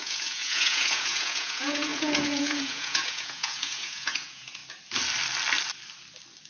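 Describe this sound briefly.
Egg frying in oil in a hot nonstick pan, sizzling, with a plastic spatula scraping and clicking against the pan as the egg is turned.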